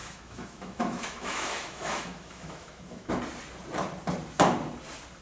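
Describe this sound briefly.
Hands working dough on a floured steel worktable: irregular soft thumps, pats and rubbing.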